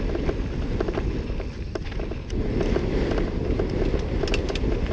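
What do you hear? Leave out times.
Mountain bike rolling fast down a dirt trail: wind rush on the helmet camera's microphone and tyre noise, with frequent small rattles and clicks from the bike.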